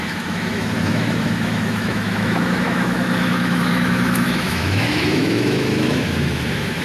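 Off-road competition vehicle's engine running hard under load, a steady note at first, then revving up and down about four and a half seconds in.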